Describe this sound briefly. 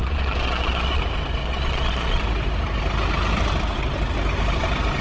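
Colas Rail Class 37 diesel locomotive with its English Electric 12-cylinder engine, approaching with a Network Rail test train, the deep engine rumble growing steadily louder.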